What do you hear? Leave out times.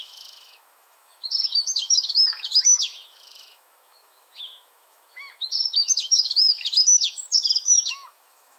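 Dunnock (hedge accentor) singing.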